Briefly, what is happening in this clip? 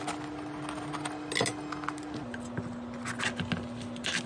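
Chef's knife slicing bell peppers on a cutting board: irregular sharp clicks as the blade cuts through and strikes the board. A faint steady hum runs underneath.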